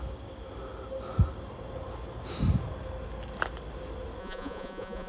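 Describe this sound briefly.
Night insect chorus, mainly crickets, trilling steadily at a high pitch, with a couple of dull thumps and a few sharp clicks over it.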